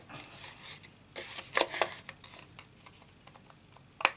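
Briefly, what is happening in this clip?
Small scissors cutting around a stamped flower image in paper: runs of quick crisp snips, with pauses as the paper is turned, and the light rustle of the sheet being handled.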